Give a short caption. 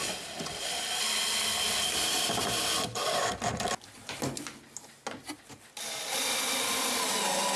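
Cordless drill/driver running in short bursts.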